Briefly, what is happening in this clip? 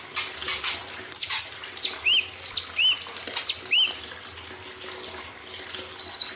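Several songbirds giving short whistled notes and chirps, with a few fast trills, over a steady sound of running water.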